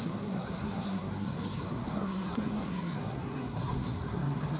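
A steady low engine hum, with faint short high chirps scattered over it.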